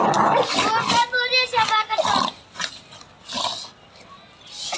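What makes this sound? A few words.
dogs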